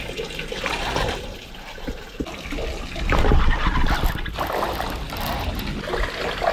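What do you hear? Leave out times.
Water trickling in a concrete irrigation canal, with scattered brief clicks and rustles.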